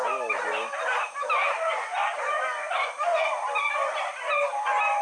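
A pack of rabbit dogs baying together while running a rabbit's trail, many voices overlapping in one continuous chorus.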